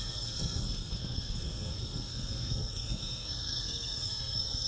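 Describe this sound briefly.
F-7 fighter's turbojet engine running on the ground: a loud, high whine over a steady low rumble.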